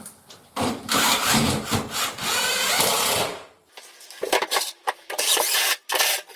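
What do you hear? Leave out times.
Cordless drill driving screws into the wooden bed platform, in many short runs with brief stops between them.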